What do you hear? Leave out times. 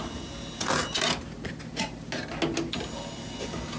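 RCA CDRW120 CD recorder's motorised disc tray working: a tray whirring and clattering as it slides open and shut, with clicks and knocks from the buttons and the tray mechanism.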